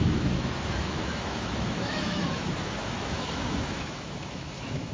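Heavy tropical-storm rain pouring down in a steady hiss, with low rumbling swells near the start.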